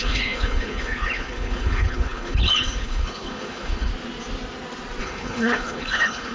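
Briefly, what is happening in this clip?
Honey bees buzzing around a hive entrance as a steady hum, under repeated runs of loud honk-like bird calls and scattered higher chirps from birds nearby.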